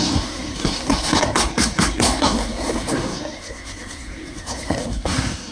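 A hand rubbing and scratching a small dog's fur as it lies on a duvet, with bedding rustling. About half a second in comes a quick run of sharp clicks or taps, then softer rustling.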